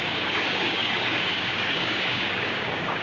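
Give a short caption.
Steady rushing hiss of aquarium water circulating, with small scattered crackles and no change in level.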